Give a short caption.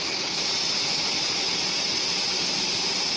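Sawmill band saw running and ripping lengthwise through a squared mahogany beam: a loud, steady high-pitched noise of the blade in the wood over the machine's hum.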